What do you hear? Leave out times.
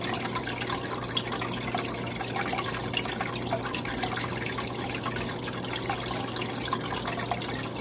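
Aquarium water trickling and dripping steadily, with many small splashes, over a steady low hum.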